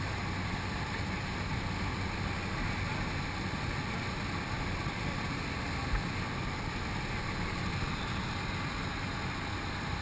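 Steady drone of a small jump plane's engine and propeller with wind rush, heard from inside the cabin.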